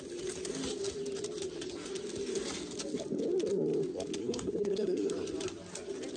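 Valencian pouter pigeons cooing in courtship, a young cock displaying to a hen, the low cooing going on without a break. It swells louder about three and a half seconds in and again around five seconds.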